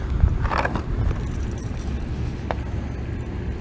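Hands handling a crankbait and fishing line while tying it on: faint handling noise over a low, steady outdoor rumble, with one short click about two-thirds of the way through.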